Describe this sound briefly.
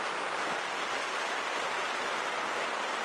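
Heavy rain falling steadily on a canopy and the wet grass and gravel around it, with water running off the canopy edge.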